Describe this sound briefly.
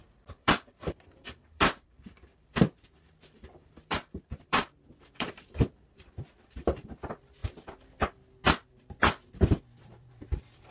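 Pneumatic nailer firing nails into the wooden parts of a birdhouse box.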